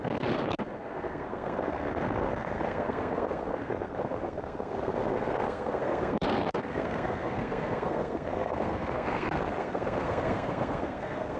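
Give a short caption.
Wind rushing and buffeting over the microphone of a camera on a moving bicycle, a steady rush with uneven gusts that swell louder now and then.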